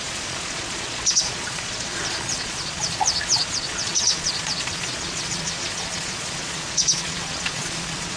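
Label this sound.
pied wagtail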